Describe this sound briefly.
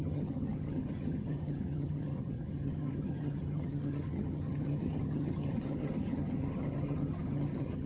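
Airbus A320 cabin noise in flight shortly after takeoff: the engines and rushing air make a loud, steady drone with a low hum and a faint steady tone above it.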